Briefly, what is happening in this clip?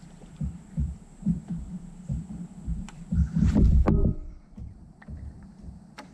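Low, irregular hollow thumps of river water lapping and knocking against the plastic hull of a fishing kayak while it trolls along.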